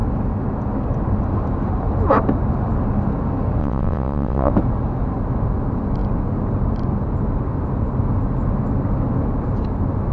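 Steady road and engine noise of a moving car, heard inside the cabin. Two short knocks come about two seconds apart, early in the stretch.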